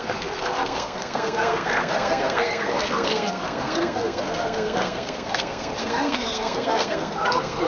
Osaka, Osakajo, Osaka Castle - west entrance
a swarm of tourists walking in both directions. just entering but seems like a busy place, visited frequently, jiggling with people. recording reverberate by a gate passage nearby.